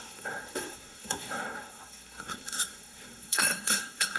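Brass clock mainspring barrel being handled as its cap is prised off: light scraping and small sharp metallic clicks, the loudest pair about three and a half seconds in.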